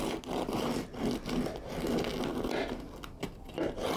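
Bread knife sawing back and forth through a crusty loaf of bread, the hard crust crackling, with a few sharp cracks in the second half.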